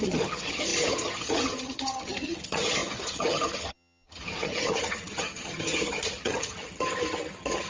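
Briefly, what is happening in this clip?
Peanuts, chana dal and curry leaves sizzling in hot oil in an aluminium pot, while a spoon stirs them and clinks and scrapes against the metal.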